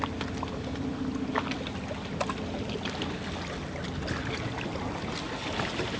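Photo RIB's motor running steadily at low speed, heard from on board, with scattered light clicks over it.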